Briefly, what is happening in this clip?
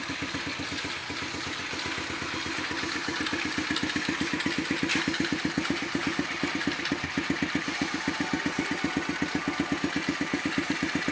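Pit bike's small single-cylinder engine idling with an even, steady pulse.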